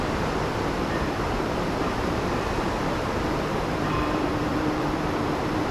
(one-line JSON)
{"title": "Ucluelet, BC, Canada - We would have ...", "date": "2013-12-15 10:29:00", "description": "We would have seen three before the coasts...", "latitude": "48.92", "longitude": "-125.53", "altitude": "6", "timezone": "America/Vancouver"}